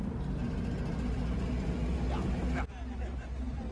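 Goods truck on the move, heard from its open cargo bed: a loud, steady low rumble of engine, road and wind. It drops suddenly about three seconds in.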